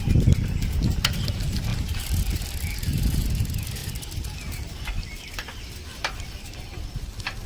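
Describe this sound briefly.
Dawn birdsong.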